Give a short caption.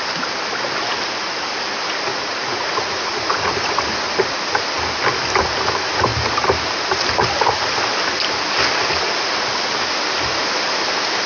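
River rapids rushing, a steady hiss of moving water that grows steadily louder as the kayak drifts toward them.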